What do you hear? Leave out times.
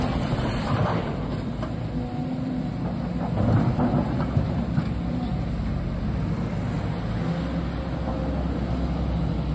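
A SANY SY225 hydraulic excavator's diesel engine running under load while it digs and swings, with broken rock clattering into the steel body of a dump truck at times.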